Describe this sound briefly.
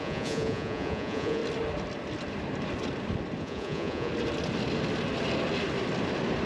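Busy city street traffic heard from a moving bicycle: a steady din of cars and buses.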